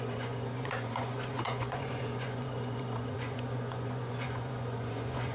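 A handful of light plastic clicks and taps as a small Android TV box's plastic case is handled and a small screwdriver is worked at its screws, four sharp ones close together about half a second in, then fainter ticks. A steady low hum runs underneath.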